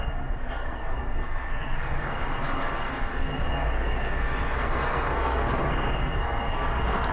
Indooroopilly Bridge, Brisbane (Walter Taylor)